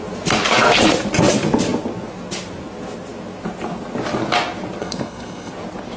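A head of cabbage scraping and bumping across a wooden tabletop as a dog pushes it along with its nose: a loud spell of scraping and leaf rustling about half a second in, then softer knocks and a sharp tap a little later.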